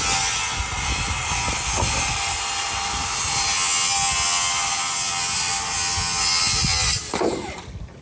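A motor running steadily with a high whine over a noisy drone, cutting off suddenly about seven seconds in, after which it is much quieter.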